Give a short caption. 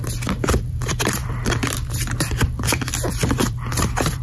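Baseball cards being slid and flicked off a handheld stack one after another.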